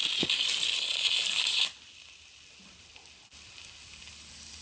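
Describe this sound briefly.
Electric arc sizzling inside a 16 A AC switch that has been turned off on 6 A of DC from solar panels: the switch cannot break the DC current, so the arc keeps burning across its contacts.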